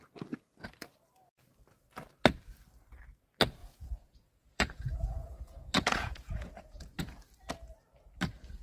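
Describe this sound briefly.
Long-handled shovel and pick digging and scraping in stony soil and rubble: irregular sharp knocks and cracks of metal striking stone.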